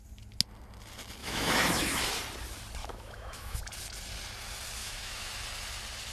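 Two sharp clicks, then a rush of hissing lasting about a second, starting about a second in, as the fuse of a Jumbo firecracker is lit; a lower steady hiss follows while it waits to go off.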